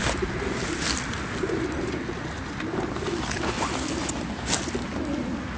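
Many racing pigeons cooing together, crated in a transport trailer before a training release: a continuous wash of overlapping low coos, with a few short clicks, the clearest about four and a half seconds in.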